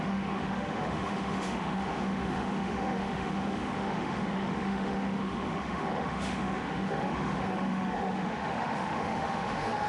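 Diesel railcar running at speed, heard from inside at the front: a steady engine hum over the rumble of wheels on rail. The low engine note drops away about eight seconds in while the running noise carries on.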